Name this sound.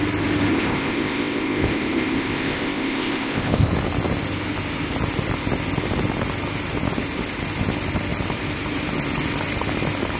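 cut-off saw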